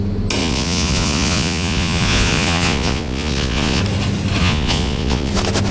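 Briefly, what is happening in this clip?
Fingers picking and scratching at packing tape on a polystyrene foam box, with a few sharp clicks and faint rasping handling noise, over a steady low hum.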